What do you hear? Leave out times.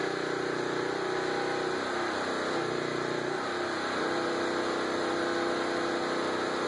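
Portable generator's engine running steadily while powering a transformer-type stick welder, its note shifting slightly a few times.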